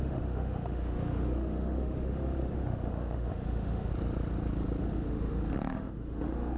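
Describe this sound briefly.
Sport quad (ATV) engine running hard as it is ridden, its pitch rising and falling with the throttle.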